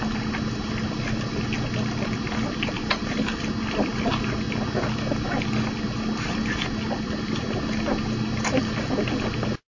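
A litter of Bouvier des Flandres puppies eating scrambled egg together from a plate, a faint run of many small smacking and lapping clicks. The sound cuts off abruptly near the end.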